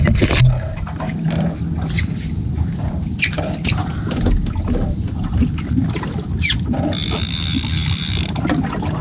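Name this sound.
boat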